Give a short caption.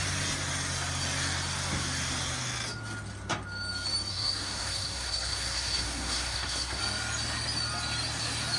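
CAT D8R crawler dozer's diesel engine running under load as it rips through broken rock, with the clatter and crunch of its tracks and ripper.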